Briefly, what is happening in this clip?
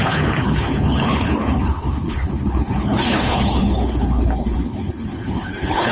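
Road and engine noise from a vehicle driving in city traffic, with motorcycles and cars passing close by several times.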